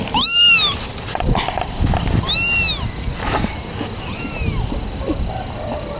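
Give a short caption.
Bengal x Persian cross kittens meowing.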